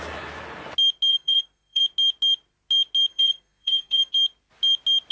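Motorola pager beeping its alert: five sets of three short, high, steady beeps, about one set a second, starting about a second in.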